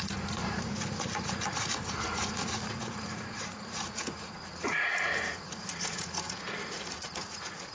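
A rubber hose being worked by hand onto a metal line, with a run of small clicks and rattles from the hose and its clamp, and one louder short squeak about five seconds in. Insects chirp steadily behind.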